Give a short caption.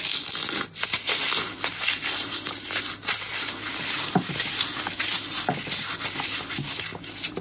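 Hands squeezing and crumbling blocks of oven-baked floral foam: a dense, dry crackling crunch of many fine snaps as the foam breaks apart. It comes in several separate takes that change abruptly, the later ones louder.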